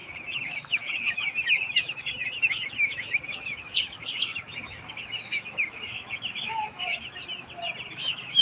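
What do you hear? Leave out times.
A pen full of young broiler chicks peeping constantly, many short high chirps overlapping without a break.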